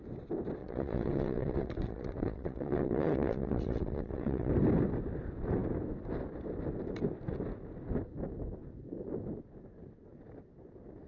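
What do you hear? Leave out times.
Wind buffeting the microphone of a camera carried aloft on a small remote-controlled aircraft.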